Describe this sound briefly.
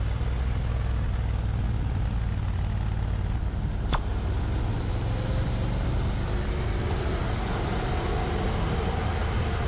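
Honda X-ADV's parallel-twin engine running while riding, with wind and road noise.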